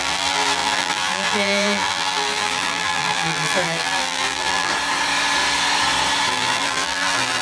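Handheld electric hair dryer running steadily, a constant rush of air over a motor hum, blowing on a freshly bathed, towel-wrapped Shih Tzu to dry its coat.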